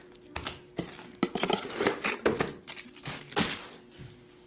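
Hands opening a small cardboard trading-card box: rustling and scraping of cardboard with a run of sharp taps and clicks, and a hard plastic card holder set down on a table near the end.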